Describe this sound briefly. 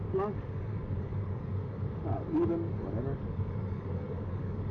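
Steady rushing airflow noise in the cockpit of an LS4 sailplane gliding without an engine on its landing approach.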